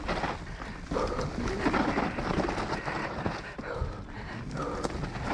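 Enduro mountain bike running fast down a rough dirt forest trail: tyres on dirt and roots, with the chain and frame rattling over the bumps and wind buffeting the helmet camera. The rider's hard, effortful breathing comes through now and then.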